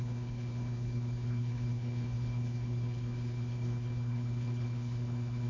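Steady low electrical hum with fainter higher tones above it: the background hum of an old film soundtrack.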